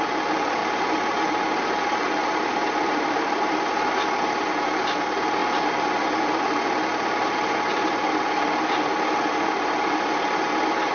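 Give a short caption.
An 8mm film projector running, its motor whirring and the film transport clattering steadily.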